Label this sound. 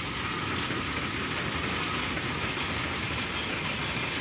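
freight train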